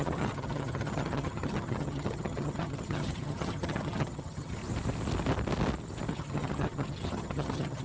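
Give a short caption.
A Mil Mi-8/Mi-17-family transport helicopter hovering close overhead with a load slung beneath it: loud, continuous rotor and engine noise that pulses unevenly.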